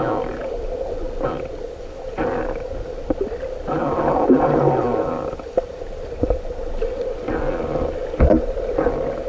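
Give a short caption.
Muffled underwater sound picked up by a submerged camera.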